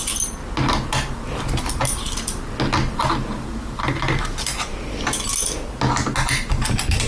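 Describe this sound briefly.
Adjustable spanner working on an air rifle's action: faint, irregular small metal clicks and taps as it is fitted and turned.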